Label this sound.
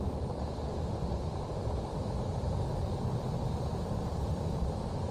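rumble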